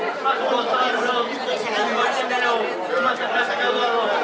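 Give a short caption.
Many people talking over one another, steady and close, with a few raised calls rising above the chatter.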